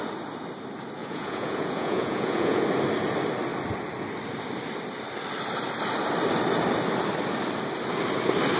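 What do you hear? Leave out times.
Ocean surf breaking on a sandy beach.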